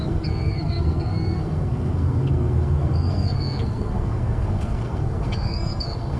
McCausland Ave, St. Louis, Missouri, USA - Old Route 66
On bank of River Des Peres Channel near Old Route 66
Missouri, United States, 16 April, 14:10